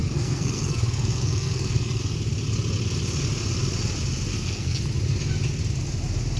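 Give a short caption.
Small motorbike engines running steadily close by as loaded motorbikes ride slowly past.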